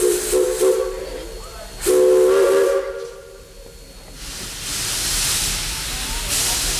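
Steam locomotive's chime whistle sounding several tones at once: short pulsed toots at the start, then one blast of about a second starting some two seconds in. From about four and a half seconds comes a loud hiss of steam that swells twice.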